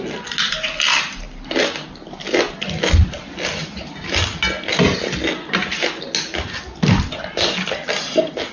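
Close-up eating sounds: chewing, and fingers mixing rice on a stainless steel plate, giving irregular light clicks and scrapes against the metal.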